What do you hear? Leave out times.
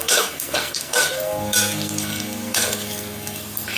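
Whole spices (bay leaves, cardamom, cinnamon) sizzling in hot oil in a metal kadai while a spatula stirs them, scraping and tapping against the pan in a series of short, irregular strokes.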